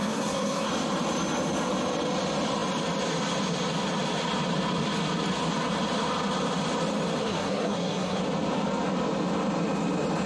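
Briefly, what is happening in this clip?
Several Blue Angels F/A-18 Super Hornets running their jet engines on the ground while taxiing: a loud, steady jet noise with a faint high whine on top.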